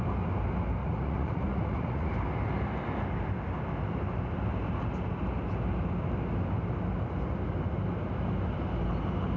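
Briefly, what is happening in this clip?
Interior running noise of a Taiwan High Speed Rail 700T trainset at speed, heard from inside a passenger car: a steady deep rumble with a faint high whine that comes and goes.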